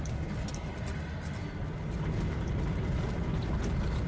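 A car driving on a gravel road, heard from inside the cabin: a steady low rumble of tyres and engine, with scattered light ticks of gravel.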